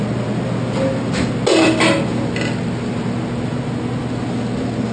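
A sharp knock with a short ringing tone about one and a half seconds in, followed by a couple of fainter clicks, over a steady low hum.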